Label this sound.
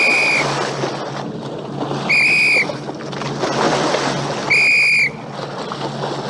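whistle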